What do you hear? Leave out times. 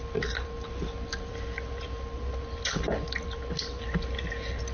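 Chef's knife slicing a fresh green pepper on a wooden cutting board: scattered crisp cuts and taps of the blade against the board.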